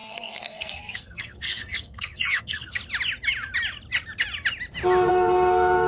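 A fast run of high, falling bird squawks, about five a second. About four and a half seconds in it gives way suddenly to a loud, steady, horn-like blare of several held tones.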